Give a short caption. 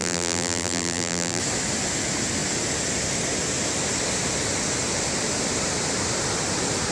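Fast-flowing river rapids and a wide waterfall rushing steadily and evenly.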